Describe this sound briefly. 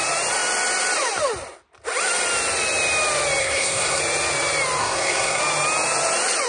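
Battery-powered top-handle chainsaw cutting into a log round. The motor's whine drops in pitch as the chain bites into the wood and climbs back as it frees up. It stops dead several times between short runs instead of idling.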